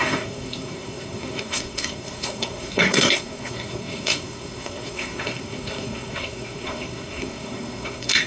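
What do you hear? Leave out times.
Close-miked mouth sounds of eating ramen noodles: soft wet chewing and lip smacks.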